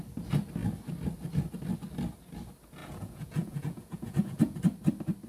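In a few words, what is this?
cardboard scratcher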